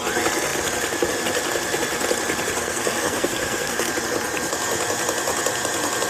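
Electric tilt-head stand mixer running, beating cookie batter; its motor whine rises in pitch about half a second in, then holds steady.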